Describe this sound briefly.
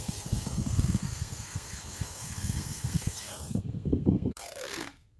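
Airbrush spraying yellow paint in a steady hiss, with irregular low rumbling underneath.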